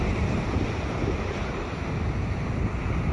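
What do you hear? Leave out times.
Wind buffeting the microphone over the steady wash of ocean surf breaking on the beach.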